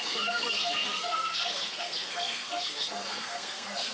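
Several wild birds calling: sharp chirps that drop quickly in pitch, repeated through the clip, over a steady run of short, lower notes, nearly three a second, with a brief rising-and-falling whistle about a second in.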